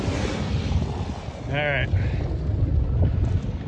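Low rumble of a Hyundai all-wheel-drive SUV driving off-road at a distance, mixed with wind buffeting the microphone. A short vocal call cuts in just under two seconds in.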